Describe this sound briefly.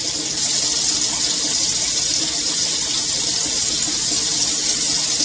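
Kitchen faucet running a steady stream of water into a stainless steel sink.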